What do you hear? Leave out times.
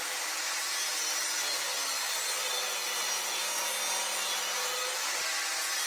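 Two light knocks.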